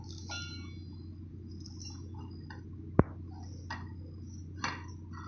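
Dry whole spices (cumin seeds, black peppercorns and cinnamon pieces) being tipped from a plate into a stainless steel mixer-grinder jar, with light scattered rattling of seeds on metal and one sharp clink about three seconds in, over a steady low hum.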